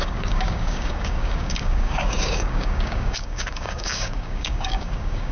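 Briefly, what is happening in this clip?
Close-miked eating sounds: a metal spoon scraping and clinking against an enamel bowl, with chewing, over a steady low rumble.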